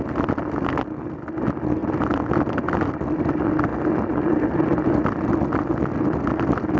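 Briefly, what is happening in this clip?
Wind and road noise from a moving road bike picked up by a handlebar-mounted action camera: a steady rushing with a low hum, broken by many scattered sharp clicks and rattles.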